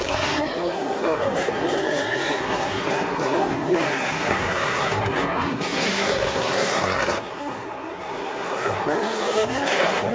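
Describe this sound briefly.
A Cadillac sedan doing donuts and burnouts.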